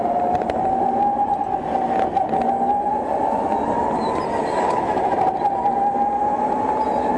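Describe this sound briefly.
Go-kart being driven on the track, its engine note climbing steadily in pitch as the kart gathers speed.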